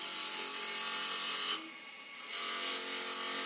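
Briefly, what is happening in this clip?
Turning chisel cutting a spinning wooden spindle on a lathe, with shavings coming off.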